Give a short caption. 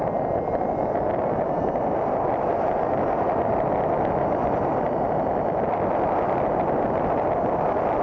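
Gas GoPed GSR46 scooter's small two-stroke engine running steadily under way at speed, with wind noise on the helmet-mounted microphone.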